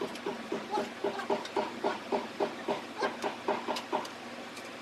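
Hand ratchet wrench worked in quick back-and-forth strokes on a bolt, about four clicks a second, stopping about four seconds in.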